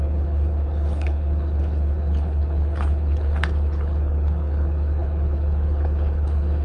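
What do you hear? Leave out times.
A steady low engine drone at idle, with scattered light clicks and knocks of handling on top.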